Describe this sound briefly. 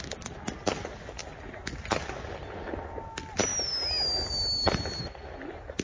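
New Year's fireworks going off: a rapid run of sharp cracks and bangs throughout.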